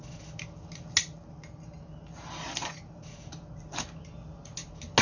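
Cardboard box being opened and handled by hand: scattered sharp clicks and a short scraping rustle, with a louder burst of noise near the end.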